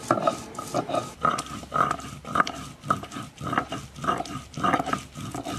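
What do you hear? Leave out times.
Stone roller grinding spice paste on a flat grinding stone (shil-pata).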